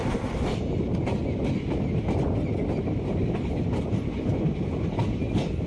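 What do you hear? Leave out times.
Indian passenger train coaches running, heard from an open coach door: a steady rush of wind and rail rumble.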